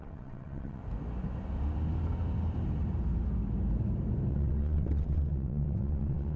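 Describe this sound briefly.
Steady road-travel noise from riding along a road: a low rumble of wind and tyres.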